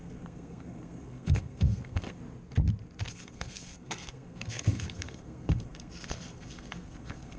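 A kitchen sponge being dipped and worked in a plastic tub of water by gloved hands, with a string of sharp knocks, splashes and handling noises, the loudest about one and a half and two and a half seconds in.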